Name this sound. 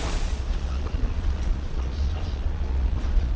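waterfall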